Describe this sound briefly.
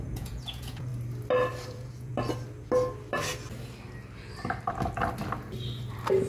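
A spatula scrapes and knocks against a nonstick wok as stir-fried water spinach is scooped out into a plastic serving tray.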